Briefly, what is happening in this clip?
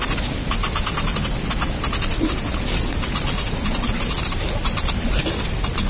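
Pencil shading on paper: runs of rapid, faint scratchy back-and-forth strokes with brief pauses between them.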